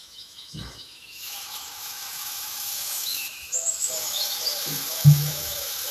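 Pancake batter sizzling faintly in a hot, oiled non-stick frying pan, a soft steady hiss that sets in about one and a half seconds in. A short knock of the wooden spoon against the pan comes about five seconds in.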